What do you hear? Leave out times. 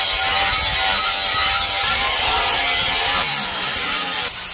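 Electric angle grinder working steel, its motor whine wavering in pitch as it is pressed into the blade.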